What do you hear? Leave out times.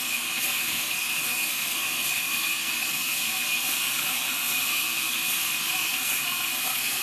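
Horizontal band saw of a trolley sawmill running and cutting through a log, a steady whine over constant machine noise.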